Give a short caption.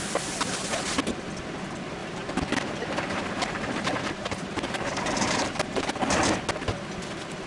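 Kitchen handling noises: scattered clicks and clatter of dishes and utensils over a steady hiss.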